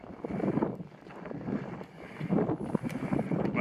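Wind buffeting the microphone in uneven gusts. A man's voice starts just before the end.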